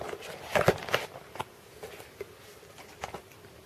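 Hands handling a softcover book and its card packaging: a quick cluster of paper rustles and taps about a second in, then a few light, scattered taps.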